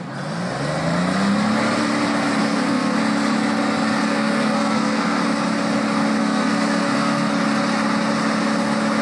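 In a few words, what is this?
truck engine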